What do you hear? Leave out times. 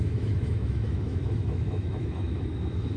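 Double-stack intermodal well cars of a freight train rolling past close by: a steady, loud rumble of steel wheels on rail.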